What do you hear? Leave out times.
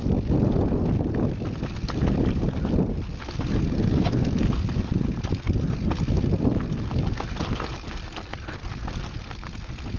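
Rocky Mountain 790 MSL mountain bike riding fast down a loose, stony trail: the tyres crunch over gravel and rock and the bike rattles and knocks on the bumps, over a constant low rumble that swells and eases as the trail changes.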